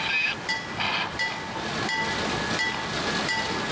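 Alco S2 diesel switcher locomotive, with its turbocharged six-cylinder 539 engine, running along the track, heard from a car driving alongside. Under the steady running noise there is a regular pitched tick a little under twice a second.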